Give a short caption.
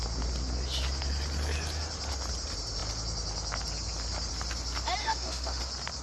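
A steady, shrill chorus of cicadas throughout.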